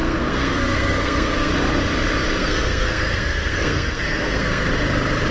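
Motorcycle running at a steady cruise while being ridden, with a constant rush of wind and road noise over the microphone.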